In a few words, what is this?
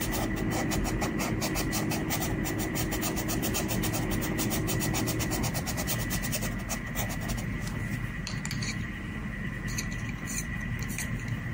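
pencil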